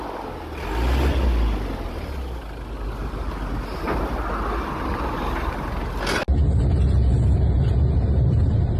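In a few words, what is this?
airplane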